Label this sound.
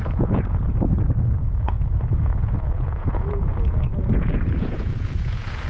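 wind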